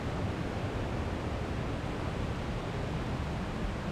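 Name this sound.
waterfall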